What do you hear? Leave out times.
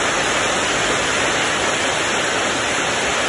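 Heavy rain pouring onto trees, leaves and grass.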